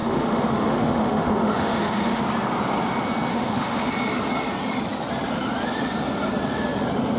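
Kyosho Fazer MK2 1/10 electric RC touring cars racing round the track, their motors and gear drives whining. The pitch of the whine rises and falls as the cars speed up and slow down through the corners.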